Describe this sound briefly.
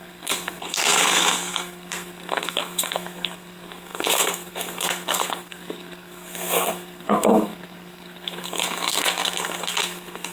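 Plastic blind-bag toy wrapper crinkling as it is handled, cut open with scissors and torn.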